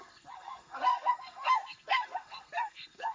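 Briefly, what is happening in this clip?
Zebra calling.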